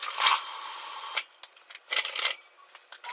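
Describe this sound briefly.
Kitchen handling noises: a click.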